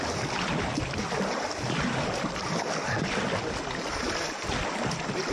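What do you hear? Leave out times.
Kayak paddle strokes splashing and dripping in river water beside the hull.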